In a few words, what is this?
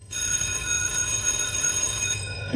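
bell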